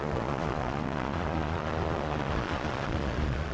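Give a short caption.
Ocean surf breaking and washing up the sand close to the microphone, with wind rumbling on the microphone.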